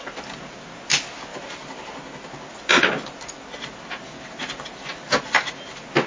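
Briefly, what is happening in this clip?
Clicks and clanks of hand tools and steel parts during hands-on disassembly of an old metal cut-off saw.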